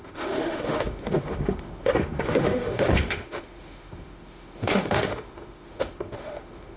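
Handling noise: a padded coat sleeve rustling over the phone, with several knocks and bumps. The loudest knock comes about two and a half seconds in, with another cluster about four and a half seconds in.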